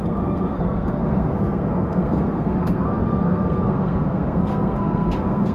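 Steady cabin noise inside an Airbus A380 in flight: an even rush of airflow and engine noise, heaviest in the low range. A faint high whine runs through it and steps up in pitch for about a second around the middle.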